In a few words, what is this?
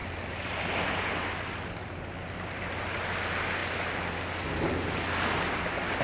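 waves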